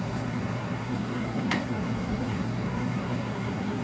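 Steady low hum of an electric fan running, with one faint light click a little under halfway through as a metal spoon stirring molten lead in a small solder pot touches the pot.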